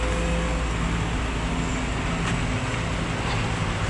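Steady low drone of distant motor engines, with no distinct events.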